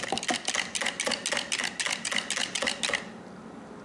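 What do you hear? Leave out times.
Wire whisk beating egg custard in a glass measuring cup.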